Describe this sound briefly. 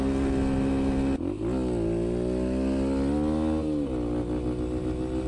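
Yamaha TT-R125's single-cylinder four-stroke engine running under way, heard from on the bike.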